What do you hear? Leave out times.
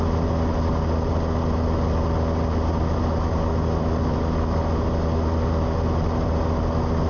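Single-engine Cessna 172's piston engine and propeller running steadily in flight, a constant low drone with no change in pitch.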